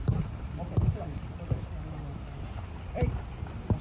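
Footballs being struck: sharp thuds of kicks on the ball, two about a second apart, then two more near the end, over faint voices.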